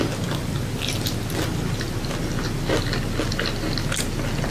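A person chewing a mouthful of food with the mouth closed, making faint wet mouth clicks, with one sharper click about four seconds in.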